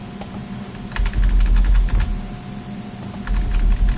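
Computer keyboard typing: a quick run of keystrokes a little after a second in, and another short run near the end.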